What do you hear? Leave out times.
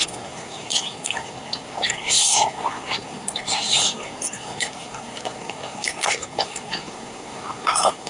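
Close-miked eating of raw green chillies and samosa.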